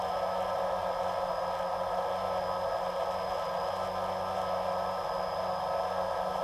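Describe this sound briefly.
Steady whirring hum of the camera-carrying model aircraft's motor and propellers in flight, several steady tones over a noisy rush.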